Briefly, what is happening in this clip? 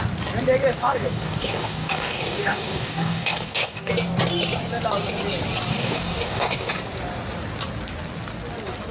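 Egg sizzling and frying in a large black wok while a steel ladle and spatula stir it, scraping and clinking against the pan again and again over a steady sizzle.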